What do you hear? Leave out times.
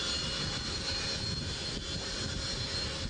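Jet engines of a Beriev Be-200 amphibious aircraft running steadily as its hull skims across the water, with the rush of spray mixed in and a faint high whine.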